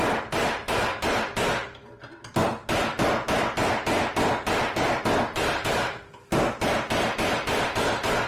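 Hammer blows on a metal wire laid on a steel bench block, flattening it, about three sharp strikes half a second in three runs with two brief pauses.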